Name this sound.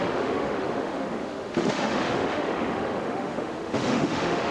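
fireworks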